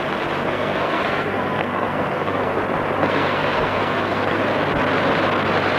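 Crowd noise from a mosque congregation during a live recitation: a dense, steady murmur with no clear words that grows slightly louder. A low electrical hum from the old recording runs under it.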